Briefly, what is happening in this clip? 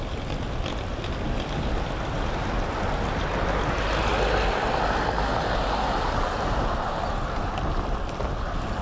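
Steady wind buffeting on the microphone of a camera carried on a moving road bicycle.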